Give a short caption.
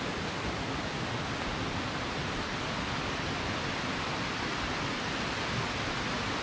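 A narrow waterfall and the small cascade below it, giving a steady, even rush of falling water.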